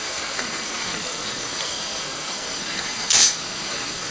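Steady hiss, with one sharp, very loud clack about three seconds in and a lighter click at the end, from handling a Blow Compact 2002 blank pistol.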